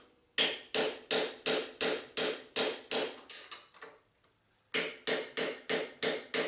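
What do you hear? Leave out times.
Hammer striking a punch to drive a steel steering-head bearing race out of a motorcycle frame's head tube.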